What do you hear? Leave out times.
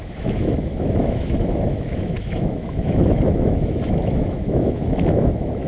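Muffled sloshing and splashing of shallow river water right at a GoPro in its waterproof housing, as someone wades upstream with the camera held low.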